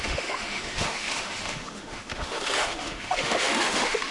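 A hooked northern snakehead thrashing at the water's surface close in, splashing water, with the splashing heaviest about three to four seconds in.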